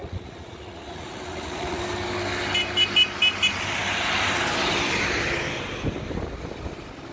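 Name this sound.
tractor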